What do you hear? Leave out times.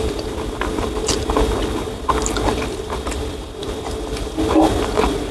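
Close-up eating sounds: a person chewing mouthfuls of rice and side dishes eaten by hand, a run of short mouth clicks and crunches.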